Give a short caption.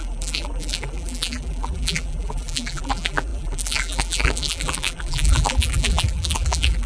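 A steady stream of quick, irregular, crisp clicks and crunches, dense and unbroken, over a faint low hum.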